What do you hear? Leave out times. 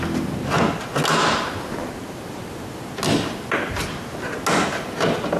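Plastic push-pin retainers being pressed into the plastic cover over the intake duct: about eight short, sharp clicks and snaps at uneven spacing.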